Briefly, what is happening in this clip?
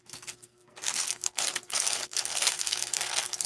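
Clear plastic snack wrappers crinkling as a big bag of cracker packs is opened and the small packets are pulled out and handled.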